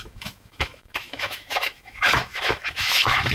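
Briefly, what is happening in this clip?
Clear plastic packaging sleeve being opened and handled: irregular crinkling and rustling with sharp clicks.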